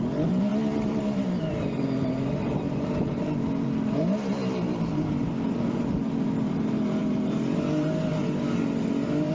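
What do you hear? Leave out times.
Kawasaki H1 Mach III's three-cylinder two-stroke engine running at low speed as the bike is ridden at walking pace.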